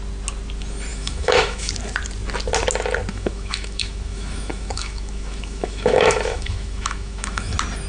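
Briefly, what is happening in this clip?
Wax birthday candles being pulled one by one out of a cupcake's whipped frosting, close to the microphone: small sticky clicks and rustles.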